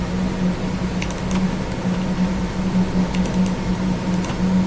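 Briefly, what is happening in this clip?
Scattered faint clicks from computer use, in small clusters of two or three, over a steady low hum.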